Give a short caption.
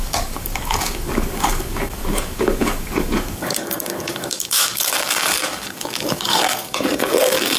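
Close-miked eating: bites and crunching chews of pink sweets and candy, with loud mouth sounds.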